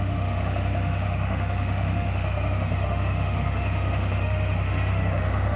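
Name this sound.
engine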